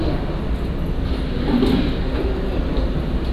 Beigan Township, Taiwan - Small village
Sound of the waves, Elderly, Small village